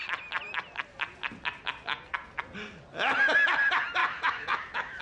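A man laughing uproariously in rapid, high-pitched ha-ha bursts, about five a second. The laugh breaks off briefly near the middle, then starts again louder.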